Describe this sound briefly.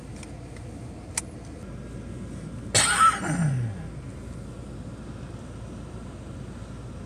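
Steady low rumble of a car cabin with the engine running.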